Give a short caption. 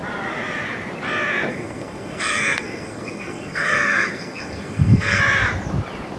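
A crow cawing over and over.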